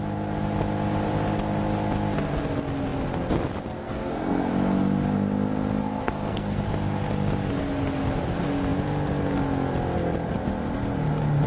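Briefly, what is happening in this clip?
KTM V-twin motorcycle engine, heard from an onboard camera on the bike, revving up and down through a series of bends: the pitch rises as it accelerates out of each curve and falls back when the throttle closes.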